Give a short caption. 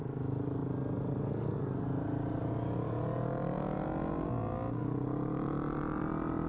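Yamaha MX King underbone motorcycle's single-cylinder four-stroke engine accelerating through the gears.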